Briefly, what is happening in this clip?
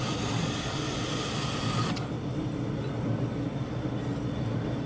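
1971 DoAll 16-inch vertical metal-cutting bandsaw running with its blade cutting through a hand-fed metal bar, a steady hiss of blade in metal over the machine's running noise.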